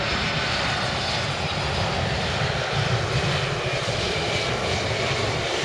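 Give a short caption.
Jet engine noise, a loud steady rush.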